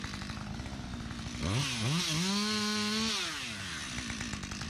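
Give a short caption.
Petrol chainsaw idling, blipped several times.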